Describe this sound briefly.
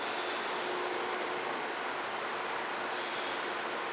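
Steady hissing background noise.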